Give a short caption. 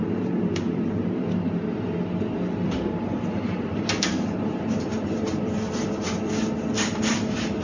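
Metal baking trays clattering and scraping as they are slid into a deck oven, over a steady machine hum.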